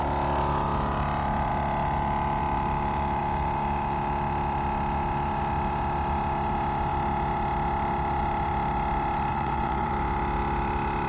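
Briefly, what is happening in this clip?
GSPSCN dual-cylinder 12V portable air compressor running steadily with a pretty quiet, even drone as it pumps air into a flat truck tire from zero pressure.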